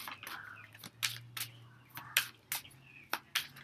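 A deck of tarot cards being shuffled by hand: a quick, uneven run of crisp card snaps, about three a second.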